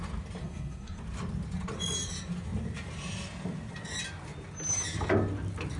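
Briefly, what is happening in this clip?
New Holland 426 small square baler's plunger and crank arm being turned over by hand.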